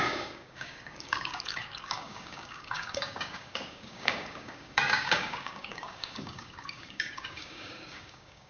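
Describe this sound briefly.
Wine pouring from a glass bottle into stemmed wine glasses, in a few separate pours that each start suddenly, with light clinks of plates and glass.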